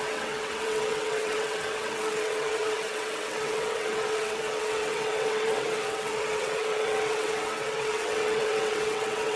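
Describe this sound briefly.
ILIFE W90 cordless wet-dry floor vacuum-washer running in wet-cleaning mode.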